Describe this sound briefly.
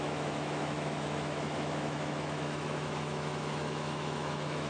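FlightStar ultralight's two-stroke engine and propeller droning steadily in level flight, its pitch unchanging, with air rushing past the open cockpit.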